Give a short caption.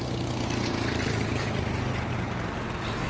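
Road traffic passing on a multi-lane road.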